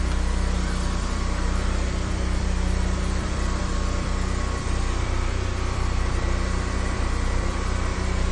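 High-pressure sewer jetter running steadily, its engine and pump giving a constant low drone with an unchanging pitch, while the jetting hose clears a blocked drain line.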